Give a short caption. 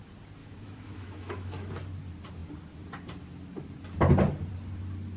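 A few scattered knocks and clicks, like a cupboard or door being handled, over a low steady hum.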